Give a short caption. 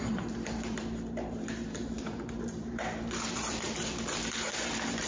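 A small cardboard product box being opened by hand.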